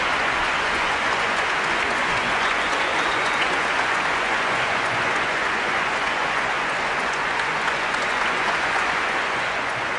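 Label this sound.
applause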